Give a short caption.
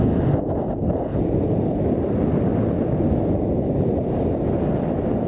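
Wind of the paraglider's flight buffeting an action camera's microphone held out on a selfie stick: a loud, steady, deep rush with no break.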